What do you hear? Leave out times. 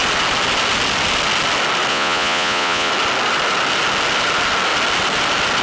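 Porsche 911 flat-six running hard at track speed, its steady high note buried in loud wind rush over an externally mounted microphone.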